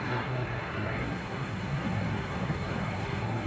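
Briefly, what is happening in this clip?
Steady traffic and engine noise from nearby road vehicles, with a low hum throughout.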